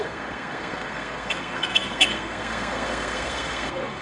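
Street ambience: a steady wash of road traffic with the voices of a crowd gathered on the pavement. A few brief sharp sounds come about halfway through.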